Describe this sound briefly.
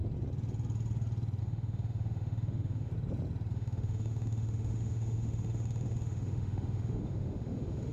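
Motorcycle engine of a motorized tricycle running steadily while under way, heard from inside the open sidecar as a constant low drone.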